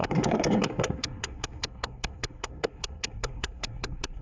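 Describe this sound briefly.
Fireworks.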